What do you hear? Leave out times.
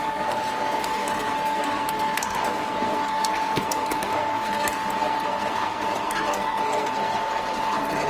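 Belt-driven industrial screw oil press running steadily under load, its geared drive and pressing screw giving a constant mechanical clatter with a steady tone.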